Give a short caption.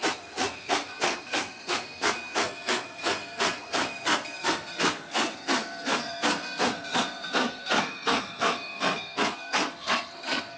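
Narrow-gauge steam locomotive working hard.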